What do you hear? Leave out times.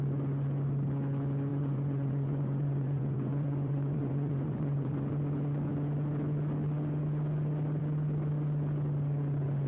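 Brushless electric motor and propeller of an RC Cessna 182 model plane in flight, heard from a phone taped to the airframe.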